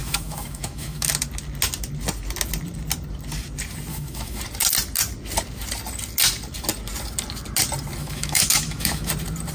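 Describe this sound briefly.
Articulated 3D-printed PLA+ dragon being flexed and twisted by hand, its many jointed plastic segments clicking and rattling against each other in irregular clusters of sharp clicks.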